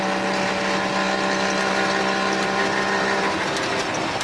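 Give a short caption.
White 4000 truck's engine running steadily under way, heard from inside the cab.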